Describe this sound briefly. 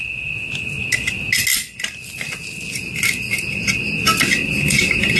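Metal clicks and clinks of a bolt and tools being handled at an open motorcycle clutch, with a few sharper knocks.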